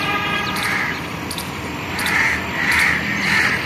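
Birds calling: one drawn-out, pitched call about a second long at the start, then several shorter, fainter calls, over steady outdoor background noise.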